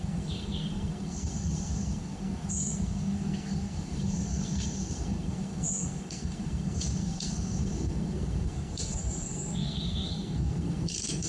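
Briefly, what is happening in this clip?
Small birds chirping and singing in short, scattered calls over a steady low background rumble.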